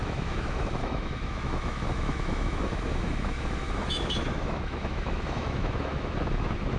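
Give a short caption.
Honda CD125T parallel-twin motorcycle running on the road, with wind buffeting the microphone; the sound is loud and steady.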